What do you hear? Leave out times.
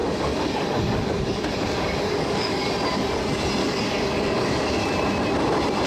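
Freight train cars rolling steadily past at track side, wheels rattling and clacking over the rail joints.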